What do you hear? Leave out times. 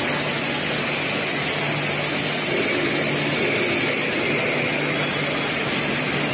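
Spiral welded pipe mill running: steady loud machinery noise made of a broad hiss over a constant low hum.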